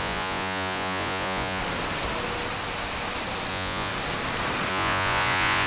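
Road traffic noise at a rain-wet city intersection, with tyre hiss and engines. From about four and a half seconds in, a truck engine runs close by with a steady low hum.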